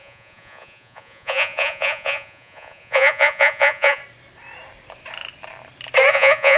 Green House Hostel, Puli Township - Frogs chirping
Frogs chirping
Zoom H2n MS+XY
9 June 2015, ~22:00